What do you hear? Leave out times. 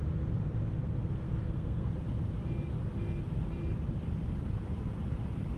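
Heavy farm machinery engine running steadily under load.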